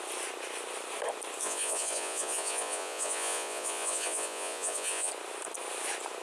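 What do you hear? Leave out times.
Typing on a computer keyboard: irregular runs of sharp keystroke clicks with short pauses between them.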